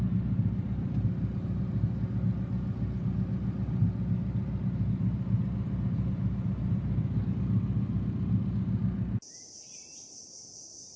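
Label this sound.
vehicle and insects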